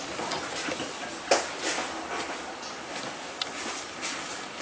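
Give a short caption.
Halogen convection oven running with its lid on: a steady fan whir, with a few light clicks.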